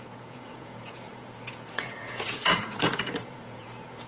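A sheet of card being shifted and turned on a cutting mat: a brief rustle with a few sharp taps a little over two and a half seconds in. Faint scratching of a fine-tip pen on paper before and after.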